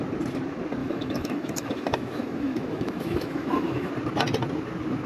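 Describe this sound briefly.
Plastic building bricks being handled and pressed together, giving a few separate sharp clicks over a steady low background hum.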